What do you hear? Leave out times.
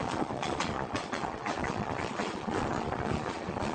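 Bangladeshi intercity passenger train running at speed, heard from an open coach window: a steady rumble of the wheels on the track with frequent irregular clicks and clatter from the rails.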